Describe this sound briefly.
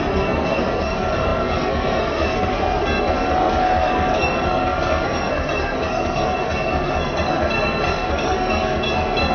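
EMD GP7 diesel-electric locomotive's 16-cylinder two-stroke diesel engine running as the unit moves through the yard.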